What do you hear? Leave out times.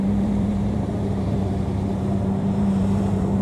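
Diesel engine of heavy earthmoving equipment running steadily under work.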